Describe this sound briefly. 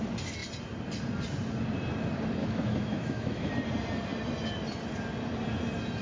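Double-stack container train's well cars rolling past close by: a steady heavy rumble and clatter of steel wheels on the rail. A faint high wheel squeal comes and goes over it.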